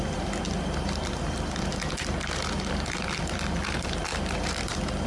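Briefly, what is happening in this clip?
Steady low hum of the ice roll machine's refrigeration unit running under the cold pan.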